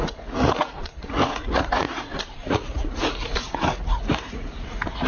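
Close-up crunching and chewing as a green powder-coated block of food is bitten and chewed: a steady run of sharp, irregular crackles, several a second.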